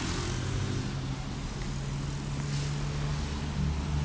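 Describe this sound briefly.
A motor vehicle's engine running steadily at low revs, a low hum, over street traffic noise.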